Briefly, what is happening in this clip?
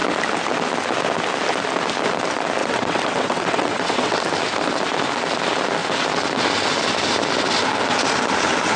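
Heavy downpour falling steadily.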